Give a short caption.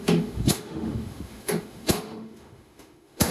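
Hand hammer tapping on sheet metal in a body shop.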